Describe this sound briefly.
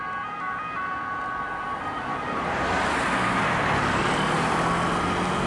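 Italian ambulance two-tone siren alternating steadily between its two pitches.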